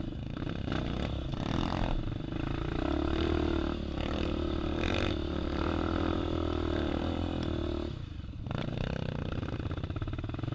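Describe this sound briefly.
Dirt bike engine running under load on a rough trail, engine speed rising and falling with the throttle, with frequent clatter and knocks from the bike jolting over ruts.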